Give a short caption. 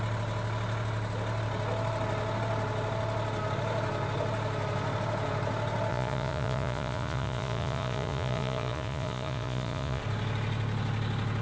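Tractor engine idling steadily with a low, even hum.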